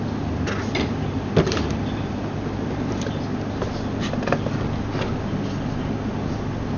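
Cardboard toy box being handled and turned over in the hands: scattered taps, scrapes and rustles, the sharpest about one and a half seconds in, over a steady low background hum.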